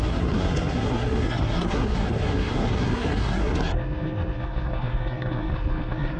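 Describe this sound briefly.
Motorcycle riding along a gravel road, its engine and the wind making a loud, steady rush on the microphone.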